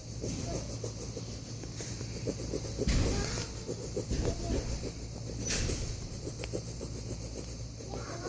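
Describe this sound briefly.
Colored pencil shading back and forth on sketchbook paper: faint, quick scratchy strokes. A rapid, evenly repeating high-pitched pulsing sounds behind it.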